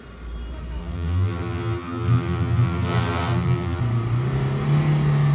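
Mahindra Scorpio SUV engine revving under load in an attempt to drive out of deep sand. The rear wheel spins in place without grip, so the vehicle stays stuck. The engine note starts about a second in and climbs slowly, with two short rushing bursts of flung sand, the first around two and a half seconds in and the second near the end.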